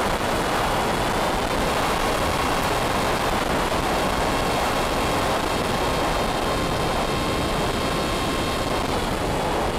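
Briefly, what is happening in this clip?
Electric motor and propeller of an S800 FPV flying wing whining in flight over heavy wind rush on the onboard microphone, very loud and steady throughout. The whine's pitch drops and recovers a few times as the throttle changes.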